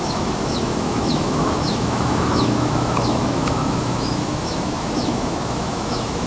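A small bird calling faintly in a series of short, high, falling chirps, about two a second, over a low steady outdoor hum; two light clicks about three seconds in.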